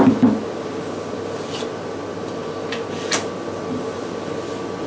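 Magic cards being handled on a playmat over a wooden table: a quick run of light clicks and taps in the first half second, then a single faint click about three and a half seconds in.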